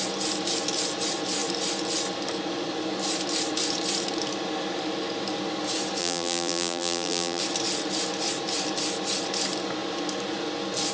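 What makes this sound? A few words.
spray paint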